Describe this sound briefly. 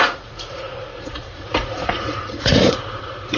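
A handful of irregular short knocks and scuffs in an enclosed room.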